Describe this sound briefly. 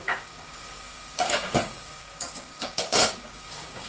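A few sharp knocks and clicks.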